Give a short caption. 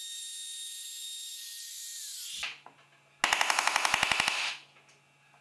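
Compact trim router running at high speed with a steady whine as it cuts a bow-tie recess into a wooden board.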